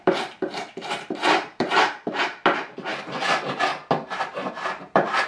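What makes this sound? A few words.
screwdriver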